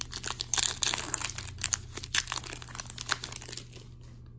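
Foil wrapper of an Upper Deck hockey card pack being torn open and crinkled by hand, a dense run of crackles that dies down near the end.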